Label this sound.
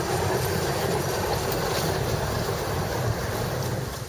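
tram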